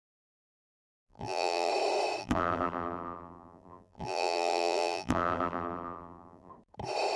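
Darth Vader's respirator breathing: three slow, mechanical breath cycles starting about a second in, each a hissing intake, a sharp click, then a fading exhale.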